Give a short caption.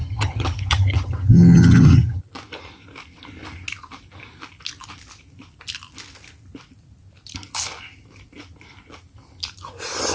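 Close-up crunching and chewing of crispy fried chicken taquitos (rolled fried tacos), with many short crisp crunches as the tortilla shell is bitten.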